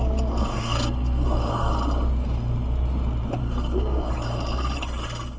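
Steady low rumble of a car's engine and running gear, picked up by a dashcam inside the cabin, with faint short squeaks and scraping sounds over it.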